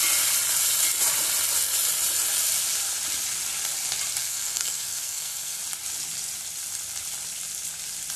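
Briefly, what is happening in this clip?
Sliced green capsicum sizzling in hot oil in a kadai, stirred with a metal slotted spatula.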